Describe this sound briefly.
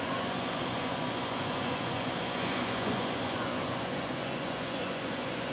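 Jinn Fa JSL-32AB Swiss-type CNC lathe running, cutting a part dry without coolant.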